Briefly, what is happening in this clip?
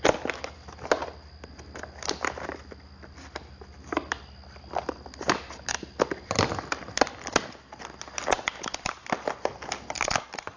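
Stiff clear plastic blister packaging being crinkled and torn open by hand.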